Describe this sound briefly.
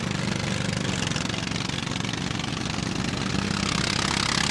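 Several riding lawn mower engines running at once, an overlapping steady drone.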